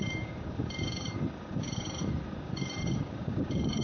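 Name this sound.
passing train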